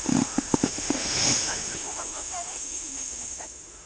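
Snowboard sliding over packed snow: a steady hiss with a few knocks in the first second, which fades as the board comes to a stop near the end. Faint voices are heard underneath.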